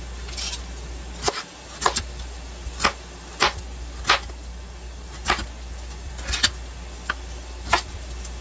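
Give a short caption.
Chef's knife chopping broccoli on a cutting board. A few single knocks come first.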